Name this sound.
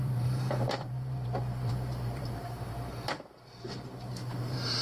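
hand tool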